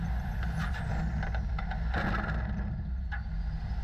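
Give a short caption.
Race truck engine heard from an onboard camera: a steady low drone.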